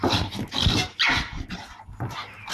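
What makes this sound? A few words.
dog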